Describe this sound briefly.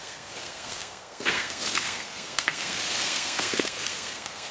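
Footsteps crunching and rustling through dry cut bamboo leaves and litter, with irregular snaps and knocks as a cut bamboo pole is handled and dragged through the debris.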